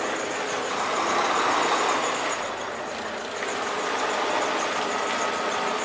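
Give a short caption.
Semi truck's diesel engine running as the day-cab tractor creeps through a yard at low speed, heard from inside the cab.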